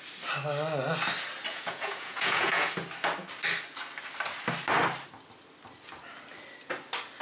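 Hands handling an opened LCD TV chassis and its cables: a run of sharp clattering knocks and clicks, thickest a couple of seconds in, with a few lighter clicks near the end.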